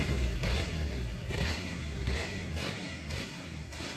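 Triumph motorcycle engine running through its freshly repaired, re-welded exhaust silencer, with a pulsing beat about twice a second. It eases off and gets quieter near the end.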